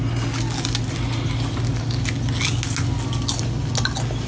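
Crisp fried flour-tortilla triangles crunching and crackling as they are broken apart and chewed: scattered short crisp clicks over a steady low hum.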